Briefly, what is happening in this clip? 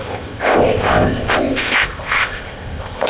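Irregular metallic knocks and rattles from a steel fuel-tank strap and its rod being handled and fitted against a truck's fuel tank.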